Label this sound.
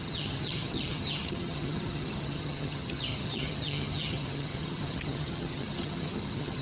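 bird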